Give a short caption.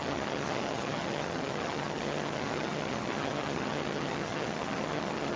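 Muddy, high river churning through rocky rapids: a steady, dense rush of whitewater.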